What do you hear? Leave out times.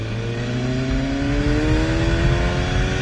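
Motorcycle engine running at steady road speed under heavy wind noise on a bike-mounted camera.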